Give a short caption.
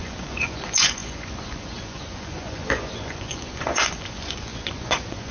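Close-miked chewing and biting of roast chicken wings, with irregular sharp mouth clicks scattered throughout.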